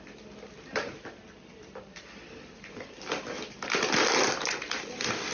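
Plastic snack wrapper handled and crinkled: a few scattered clicks and rustles, then a louder burst of crinkling from about three seconds in.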